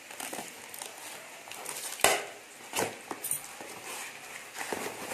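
Cardboard shipping box being torn open by hand: scattered rips and crinkles, the loudest about two seconds in.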